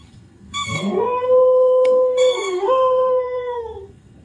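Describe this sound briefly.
Samoyed howling: a run of short, yelping howls and longer drawn-out ones.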